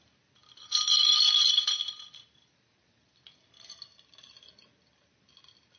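A drinking glass clinking and rattling as it is lifted, about half a second in, ringing for about a second and a half, then a few faint clinks.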